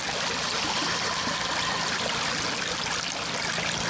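Shallow creek running steadily over stones and pebbles.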